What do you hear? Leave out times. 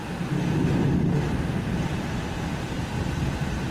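Steady rain from a thunderstorm.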